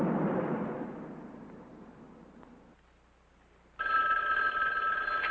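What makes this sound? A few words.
telephone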